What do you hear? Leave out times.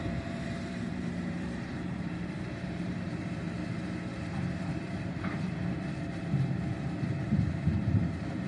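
Hitachi Zaxis 210F excavator's diesel engine running steadily as it works its hydraulics.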